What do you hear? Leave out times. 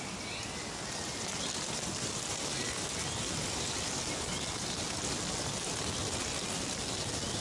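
Nature ambience of dry leaves rustling in the wind as a steady hiss.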